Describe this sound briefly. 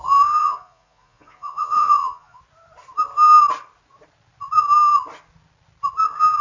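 Caged spotted dove cooing.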